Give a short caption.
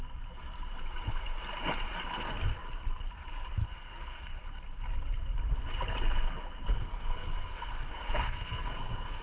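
Sea water sloshing and gurgling around a camera held at the water surface, with frequent small splashes, over a steady high hum.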